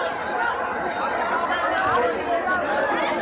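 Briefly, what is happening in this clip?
A large crowd talking and calling out all at once: a dense, steady chatter of many overlapping voices.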